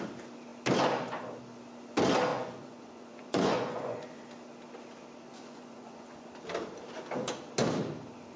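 Sharp metallic bangs with a short ring from the sheet-steel bed of a 1987 Toyota pickup as its bent side is forced back into line: four loud bangs about a second apart, then a lighter cluster of three near the end.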